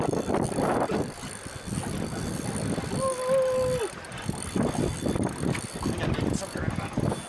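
Spinning reel being worked during a fight with a hooked redfish, its mechanism clicking and whirring under a freshly tightened drag, with a few knocks. A short steady tone is held for about a second a little over two and a half seconds in.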